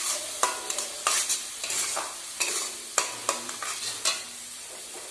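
Metal spatula stirring and scraping an onion and tomato-paste masala around a hot metal kadai, a scrape every half-second or so, over a low sizzle of frying.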